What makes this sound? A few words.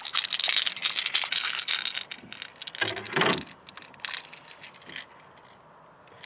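fish splashing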